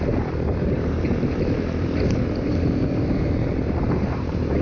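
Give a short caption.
Trail motorcycle engine running under way, its note rising and falling a little with the throttle, mixed with wind rushing over the microphone.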